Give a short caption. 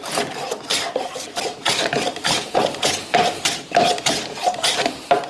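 Hand plane taking quick, repeated strokes across the side of a dovetailed wooden drawer held in a vise, each stroke a short rasping shave. The strokes work from the edge inward so as not to break out the dovetail tails and pins.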